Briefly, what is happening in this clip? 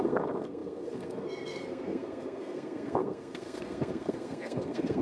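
Wind buffeting the microphone in a steady rush, with a few sharp knocks and rustles.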